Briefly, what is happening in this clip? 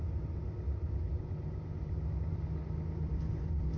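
Mercedes-Benz Citaro bus diesel engine running with a steady deep rumble.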